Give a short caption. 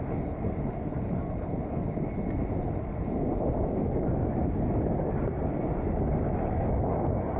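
Wind rushing over the handlebar camera's microphone and tyre rumble from a BMX bike rolling along a paved path.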